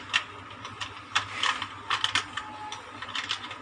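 Irregular sharp plastic clicks and light knocks from handling a small toy RC remote control: AA batteries being settled in its battery compartment and the plastic battery cover fitted back on.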